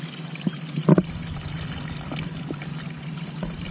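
Water trickling and pouring steadily, with a short cluster of knocks or splashes about a second in.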